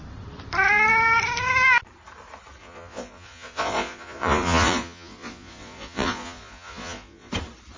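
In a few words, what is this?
cat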